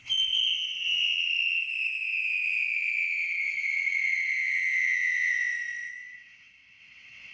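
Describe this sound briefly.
Ground fountain firework with a whistle effect.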